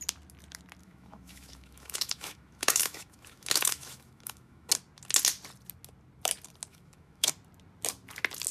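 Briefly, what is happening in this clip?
Thick, glossy semi-floam slime with foam beads being stretched, squeezed and poked by hand, giving runs of irregular crackling clicks and pops.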